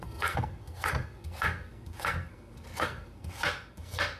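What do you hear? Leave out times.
Chef's knife chopping carrots into rounds on a wooden cutting board.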